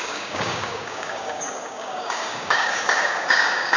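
Table tennis rally: the celluloid ball's sharp clicks off bats and table, ending partway through, mixed with short high squeaking tones.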